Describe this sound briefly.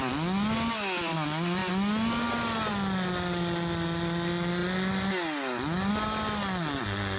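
Stihl 660 two-stroke chainsaw at full throttle, ripping lengthwise through a squared Itaúba hardwood beam.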